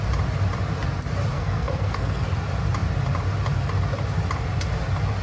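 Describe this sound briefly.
Spatula stirring a thick egg-yolk sauce in a ceramic-coated wok, with faint scrapes and light clicks, over a steady low hum.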